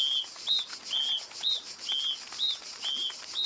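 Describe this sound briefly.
Nature-film soundtrack played through a video call.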